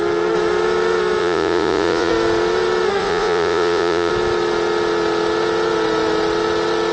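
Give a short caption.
Brushless motors and propellers of a 250-size FPV racing quadcopter whining steadily in flight.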